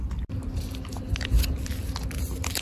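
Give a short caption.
Plastic cat-food pouch crinkling as a hand squeezes wet food out of it into a bowl, with many scattered sharp crackles.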